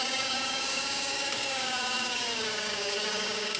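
12-volt ATV winch motor whining steadily as it reels in cable and lifts one end of a heavy stone; its pitch sags lower about halfway through as the load comes on.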